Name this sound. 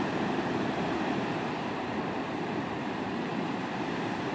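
ocean waves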